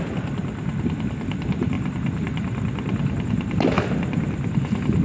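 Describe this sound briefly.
Aerial fireworks bursting: about six sharp bangs at uneven gaps, over a steady low rumble.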